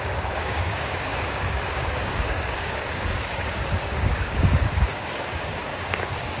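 Steady rush of cold water flowing through a concrete trout-farm raceway, with an uneven low rumble under it and a short louder thump about four and a half seconds in.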